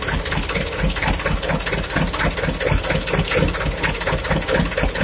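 Mitsubishi Canter dump truck's diesel engine idling steadily with a regular, even pulse.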